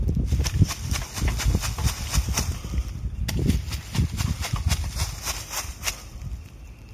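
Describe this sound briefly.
Footsteps crunching through dry leaf litter while a hand rake scrapes and taps at smouldering leaves to put them out. The knocks and rustles come irregularly.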